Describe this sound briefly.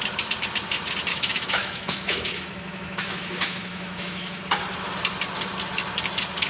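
Semi-automatic chain-link fence weaving machine running: a steady hum under fast, continuous clattering.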